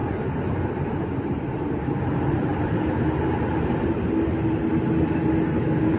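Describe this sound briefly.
Ural military trucks in a convoy driving past close by, with a steady engine and tyre rumble.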